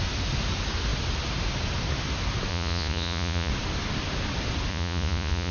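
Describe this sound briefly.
Steady outdoor ambience with a low rumble of wind on the microphone and an even hiss, with a few faint high bird chirps now and then.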